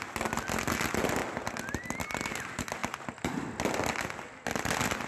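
Firecrackers packed into a burning Ravana effigy going off as rapid, continuous crackling bangs, with a brief let-up about four and a half seconds in.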